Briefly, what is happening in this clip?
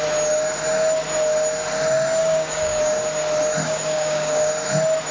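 Upright bagless vacuum cleaner running steadily, its hose wand drawn through a St. Bernard's thick coat to suck out loose hair. The motor gives a constant, even whine.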